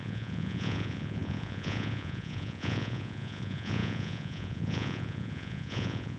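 Heavy machinery pounding in a steady rhythm, about one loud stroke a second, over a continuous low mechanical hum, as from a printing press running.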